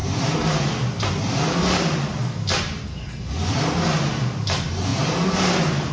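Motorcycle engine being revved repeatedly, the note climbing and falling again every second or two, with a few sharp cracks between the revs.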